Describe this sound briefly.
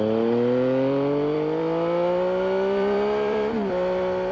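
A 2007 Triumph Street Triple 675's inline-three engine running under way through a Roads Italia aftermarket exhaust fitted with its dB killer.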